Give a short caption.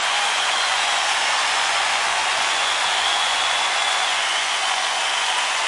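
Large concert-hall audience applauding steadily, with a few faint thin tones over the clapping.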